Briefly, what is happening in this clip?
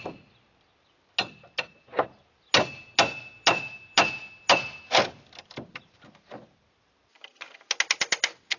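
Hand tools at work on a fence panel.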